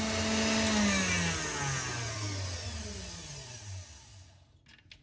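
KitchenAid Artisan stand mixer whisking eggs with its wire whisk at speed, then switched off about half a second in. The motor's whine falls in pitch and runs down to a stop over about three seconds.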